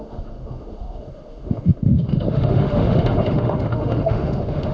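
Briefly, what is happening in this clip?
Scuba regulator breathing underwater.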